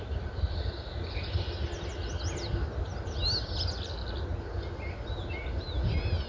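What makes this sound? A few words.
birds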